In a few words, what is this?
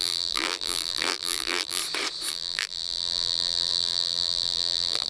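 insects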